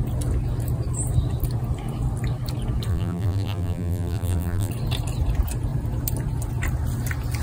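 A cat eating wet food: faint, scattered chewing and lapping clicks over a steady low rumble.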